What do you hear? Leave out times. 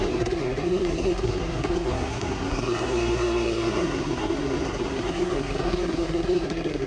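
KTM 300 EXC two-stroke dirt bike engine, revving up and down as it is ridden hard over a dirt track.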